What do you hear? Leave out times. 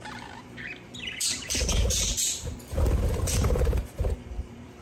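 Budgerigars chirping in short high calls.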